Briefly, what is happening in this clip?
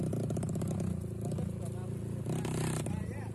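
Dirt bike engine revving hard under load as it climbs a steep hill.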